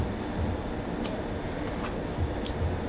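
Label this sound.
piston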